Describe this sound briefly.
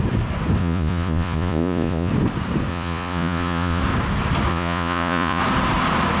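Steady rumble of motor traffic mixed with a diesel demolition excavator working its grab.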